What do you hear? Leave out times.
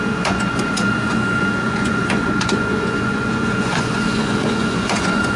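HP LaserJet 5 laser printer running a print job.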